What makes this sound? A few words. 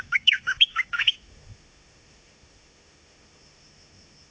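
bulbul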